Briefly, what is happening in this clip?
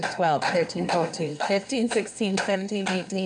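Paddle ball rally: handheld paddles hitting a ball back and forth, giving repeated sharp clicks, with a voice going on over them.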